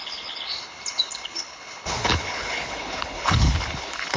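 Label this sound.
water splashing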